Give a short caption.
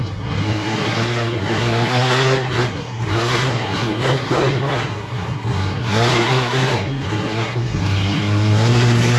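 Monster truck engine revving hard again and again through a freestyle run, its pitch climbing and falling back in repeated surges.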